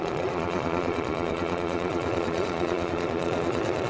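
Home sewing machine running at a steady speed, needle stitching rapidly and evenly through two layers of pieced quilt squares to sew a quarter-inch seam.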